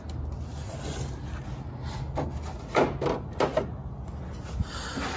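Hard plastic parts of a vintage G.I. Joe playset clicking and knocking as a small hatch door is handled, with two sharp clicks about half a second apart a little past the middle and a few lighter taps and rubbing around them.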